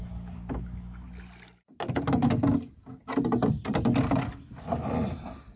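Knocks and clatter of oars and gear against the hull of a small rowboat, a loud irregular run of them after a steady low hum cuts off suddenly near two seconds in.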